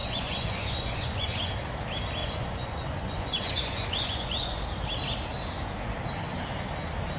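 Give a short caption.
Outdoor ambience of many small birds chirping and singing in quick, repeated short notes, over a steady low rumble.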